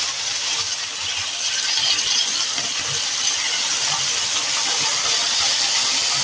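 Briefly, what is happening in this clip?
Soy sauce sizzling in hot oil in a frying pan with fried garlic and red chili: a steady hiss.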